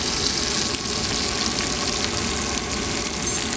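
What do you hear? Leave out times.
Fish fillets sizzling steadily in a small pan on a camping gas stove, with a fork turning them.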